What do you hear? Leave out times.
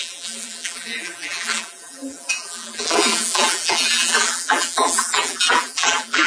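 Metal spatula scraping and stirring a thick masala in an aluminium pressure cooker, over a faint sizzle.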